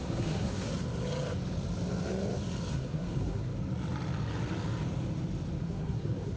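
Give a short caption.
A field of DIRTcar Sportsman dirt modifieds, their crate V8 engines running together as the pack passes on a warm-up lap. Cars go by one after another, each engine's pitch rising and falling as it passes, over a steady low drone from the rest of the field.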